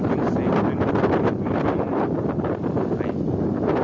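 Wind buffeting the microphone: a loud, steady low rumble of wind noise.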